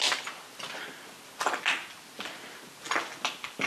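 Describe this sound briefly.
Footsteps crunching and scraping over rubble and broken plaster in uneven steps.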